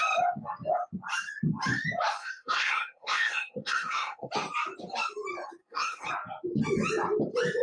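Cavalier King Charles Spaniel barking over and over, about two sharp barks a second, with a lower, drawn-out bark-whine near the end.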